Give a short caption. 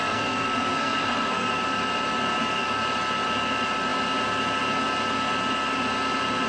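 CNC milling machine spindle running steadily while an end mill cuts along the inside pocket wall of a cast iron part: a constant mechanical whine with steady high tones and no change in pace.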